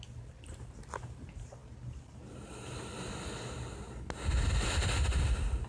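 A person's slow, deep breath close to the microphone: a long hissy inhale, a small click, then a louder exhale that buffets the microphone with a low rumble.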